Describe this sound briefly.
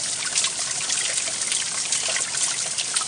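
Shallow stream water trickling over rocks, a steady run of many small splashes and drips.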